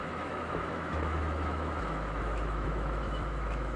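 Rusi Classic 250 motorcycle riding at road speed: the engine drone runs under steady wind and road noise, and the engine note shifts twice, about one and two seconds in.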